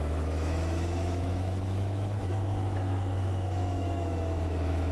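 BMW K1100LT's 1092 cc inline-four engine running steadily while the motorcycle cruises along a road, a deep, even hum with little change in engine speed.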